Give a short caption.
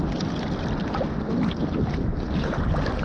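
Small sea waves lapping and splashing close to a camera riding at the water's surface, with wind on the microphone; a steady wash broken by scattered short splashes.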